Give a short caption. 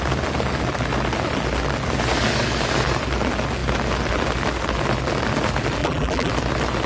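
Steady rain, a continuous even hiss of rain falling on wet pavement and ground.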